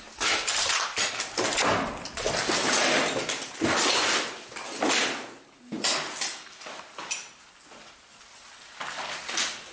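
Scraping and shuffling noises of people moving through a doorway: a run of rough noises for about six seconds, then quieter, with a few more near the end.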